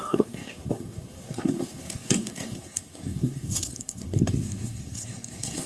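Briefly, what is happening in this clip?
Dry twigs and brush being snapped, broken and rustled by hand, with footsteps on stony ground, in a string of sharp cracks and rustles.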